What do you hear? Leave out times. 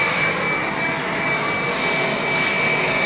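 Ridgid wet/dry shop vacuum running steadily, its motor giving a steady high whine.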